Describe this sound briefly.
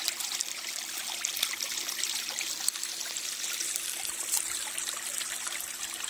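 Water trickling steadily down a small pump-fed garden stream, kept flowing through sub-freezing cold.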